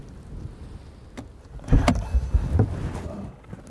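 Car door being handled on a 2008 Porsche Cayman S: a click about one and a half seconds in, a louder thump about two seconds in, then a few softer knocks.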